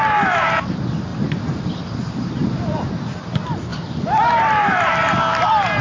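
People shouting at a soccer game: a short yell at the start and a longer, drawn-out call with falling pitch about four seconds in, over a steady outdoor background rumble.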